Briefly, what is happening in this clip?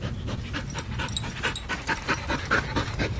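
A dog panting fast and rhythmically, winded from running after a ball.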